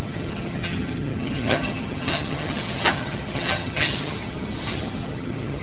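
A steady low mechanical hum with irregular sharp clicks and knocks over it.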